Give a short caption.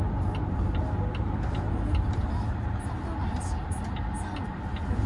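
Road and drivetrain noise inside the cabin of a moving Volvo XC60.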